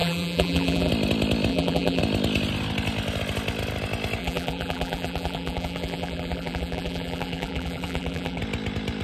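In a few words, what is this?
chainsaw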